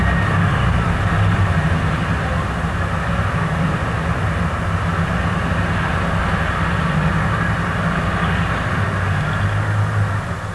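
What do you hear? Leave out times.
Diesel engine of a wheeled tractor-loader idling with a steady low drone, while cars pass on the street.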